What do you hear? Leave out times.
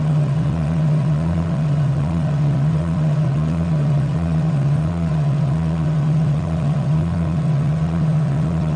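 Steady low mechanical hum with a slow, regular throb underneath, and a few faint clicks.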